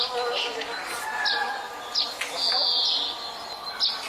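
Small birds chirping: short, sharp high calls repeating about once a second, with a longer trill about two and a half seconds in, over faint outdoor background noise.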